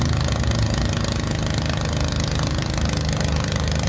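Garden pulling tractor's engine idling steadily while hitched to the pulling sled, not yet under load.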